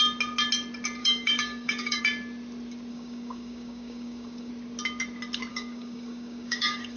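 Metal spoon clinking against the side of a glass Pyrex measuring cup while stirring salt into water to dissolve it. A quick run of ringing clinks lasts about two seconds, then a few more come around five seconds and again near the end.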